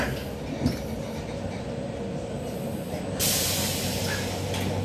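RER B electric commuter train pulling in and stopping, with rolling rumble, a clank at the start and a knock about a second in. About three and a half seconds in comes a hiss of compressed air lasting over a second, then the halted train sits with a steady low hum.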